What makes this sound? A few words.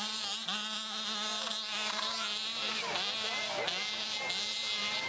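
dirt bike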